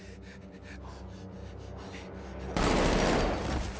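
Quick, heavy breaths, then about three seconds in a sudden loud burst of gunfire that lasts about a second.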